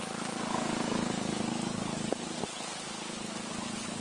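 A small engine running steadily with a low, fast, even putter, and two sharp clicks about halfway through.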